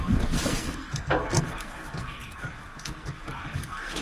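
Handling noise of wiring work inside a furnace blower cabinet: a dull bump right at the start, then small clicks and rustles as a gloved hand feeds wires around the sheet-metal blower housing.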